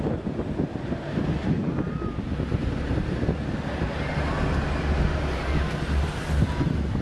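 Strong wind buffeting the camcorder microphone: a loud, uneven low rush of wind noise.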